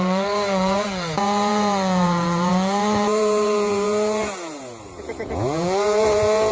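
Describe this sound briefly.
Makita cordless chainsaw whining steadily as it cuts into a tree trunk, its pitch sagging slightly under load.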